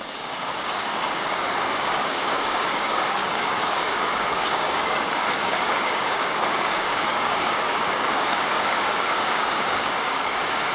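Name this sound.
applause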